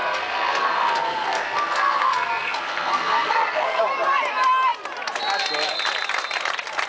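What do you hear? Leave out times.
Football crowd in the stands shouting and cheering during a play, many voices overlapping.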